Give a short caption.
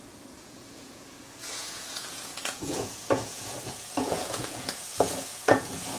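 Ugali being made.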